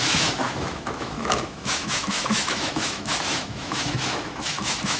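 Flat iron sliding back and forth over cloth on an ironing board, a run of quick rubbing strokes at about three a second over fabric dampened with spray water.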